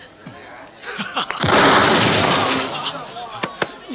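A sudden loud burst of noise about one and a half seconds in that fades away over the next second and a half, as a smoke bomb goes off and fills the room with smoke.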